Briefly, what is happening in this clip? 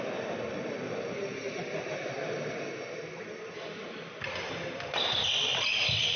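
Badminton rally in a large indoor hall.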